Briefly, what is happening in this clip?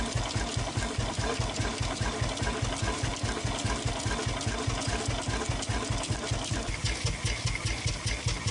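Herreshoff triple-expansion marine steam engine running unloaded and non-condensing, with a fast, even beat and steam hissing.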